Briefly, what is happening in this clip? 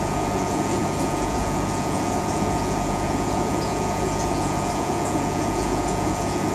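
Steady machine hum with a few held tones over an even hiss, unchanging throughout.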